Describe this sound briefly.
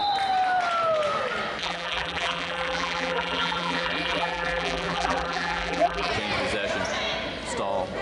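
A basketball dribbled and bouncing on a hardwood gym floor during a game, with spectators' chatter and shouts and short high squeaks throughout.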